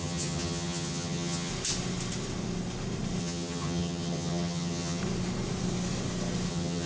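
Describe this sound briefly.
Sugar, sulfuric acid and potassium chlorate burning violently in a frying pan: a steady, loud sizzle like food frying, with a few sharp cracks. A steady low hum runs underneath.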